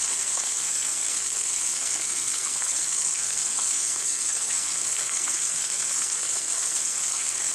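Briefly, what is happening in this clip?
Steady rain falling: an even, high hiss that does not let up.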